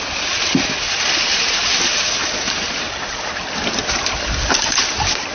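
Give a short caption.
Footsteps and rustling through tall grass as two people walk along a creek bank, with scattered light clicks and knocks.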